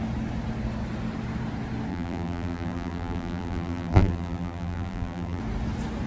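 Car door of a silver Ford Taurus sedan slammed shut once, about three and a half seconds in, over a steady low engine hum.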